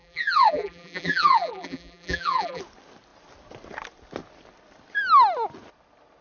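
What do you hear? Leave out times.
Cow elk call blown in four mews.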